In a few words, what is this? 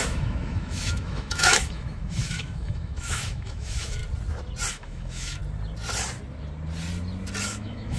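engine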